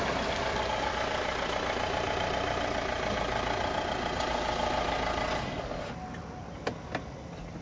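Volkswagen Tiguan's 2.0-litre four-cylinder turbo-diesel running as the SUV drives on a wet road, with tyre hiss; the sound eases off about five seconds in as the car comes to a stop. Two sharp clicks follow near the end.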